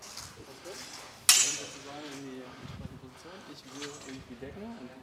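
Steel longswords clashing, a sharp metallic hit with a brief ring about one and a half seconds in and another just before the end, over faint voices of people talking.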